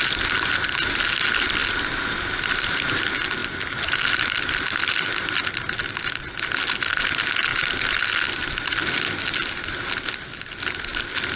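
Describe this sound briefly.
Mountain bike descending fast over a wet dirt and gravel track, heard close up from the rider's camera: steady tyre noise and the bike rattling over the rough surface, swelling and easing as the speed and terrain change, with a steady high-pitched whine underneath.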